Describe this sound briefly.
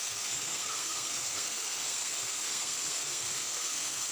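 Waterfall pouring into a rocky plunge pool: a steady rush of falling water.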